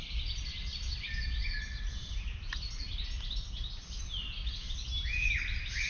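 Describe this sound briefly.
Woodland birdsong: several small birds chirping and singing in short phrases, over a steady low rumble, with a few sharp clicks now and then.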